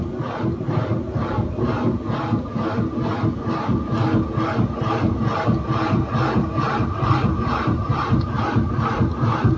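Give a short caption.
A homemade crank-and-flywheel magnet engine, driven by a battery electric motor, running at a steady speed.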